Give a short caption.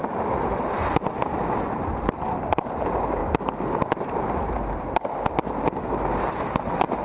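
Aerial fireworks going off close by in quick succession: dense sharp bangs and crackling with no break, over a continuous rumble of bursts.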